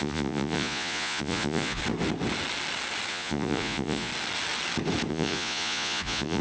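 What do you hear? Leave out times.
Close-range fireworks: a ground-level firework cake firing shot after shot in a steady, regular rhythm of low thumps, with sharp crackles and bangs over a continuous loud hiss.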